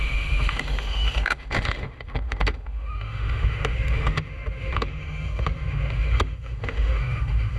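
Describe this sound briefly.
Traxxas Stampede 2WD RC monster truck driving over concrete, heard from a camera mounted on the truck. A heavy, continuous low rumble from the truck's vibration and tyres, an electric motor whine that rises and falls as it speeds up and slows, and many sharp knocks as it hits bumps and seams.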